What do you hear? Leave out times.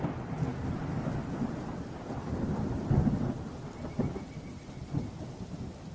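Thunder rumbling over steady rain.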